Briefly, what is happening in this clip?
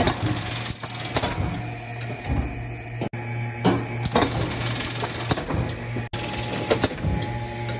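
Nordale end-load cartoner running in intermittent motion: a steady low motor hum with irregular sharp clacks and short bursts of noise as its mechanisms index and push cartons along.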